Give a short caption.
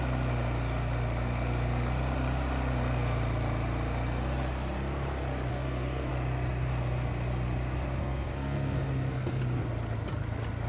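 Kawasaki Bayou 250 ATV's single-cylinder four-stroke engine running steadily while riding, its pitch rising and falling gently with the throttle.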